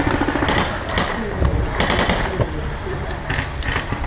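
Airsoft rifles firing: scattered sharp pops and clacks, single shots and short strings, several over a few seconds.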